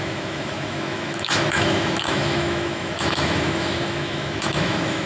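A few faint, sharp computer mouse clicks, some in quick pairs like a button press and release, over a soft room hiss.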